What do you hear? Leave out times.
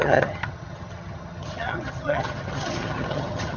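A person's voice talking, with no clear words, over a steady low hum and a few short clicks.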